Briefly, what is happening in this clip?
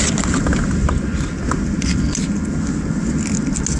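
Scattered clicks, rattles and scrapes of fishing tackle being handled aboard a kayak.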